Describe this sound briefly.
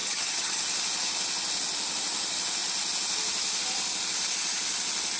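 Everlast RedSabre 301 pulsed laser cleaner firing its scanning beam on a rusty steel plate and stripping the rust back to bare metal, with a loud, steady hissing buzz.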